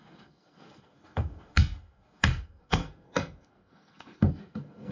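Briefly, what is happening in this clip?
Pine kindling being split and chopped with a knife.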